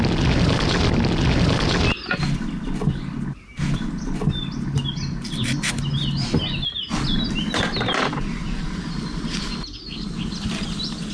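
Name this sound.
birds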